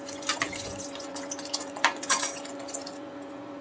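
Hot water poured in a steady stream into a steel pot of cooked moong dal, splashing and dripping. There are a few light knocks of the ladle against the pot. The pour stops about three seconds in.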